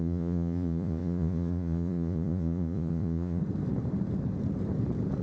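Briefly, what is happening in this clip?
Steady low rumble of a Boeing 767-300's twin turbofan engines heard inside the passenger cabin while the jet moves on the ground before takeoff, holding an even level without spooling up.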